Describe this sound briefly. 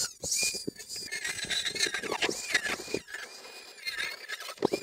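A scribing tool scraping and squeaking in short irregular strokes as it scores a window outline into the wooden wall of the camper.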